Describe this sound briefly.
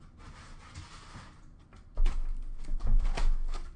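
A cardboard shipping box and its foam insert being handled: scraping and rubbing with scattered knocks and thuds.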